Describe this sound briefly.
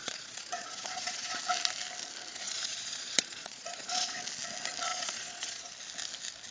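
Bacon-stuffed brook trout sizzling in a cast-iron skillet over a campfire: a steady frying hiss with many scattered sharp pops.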